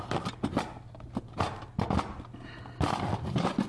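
Wooden utensil drawer being slid out of a wooden camp kitchen box, its metal cooking utensils rattling inside: a string of irregular sharp knocks and clatters, the loudest about a second and a half, two and three seconds in.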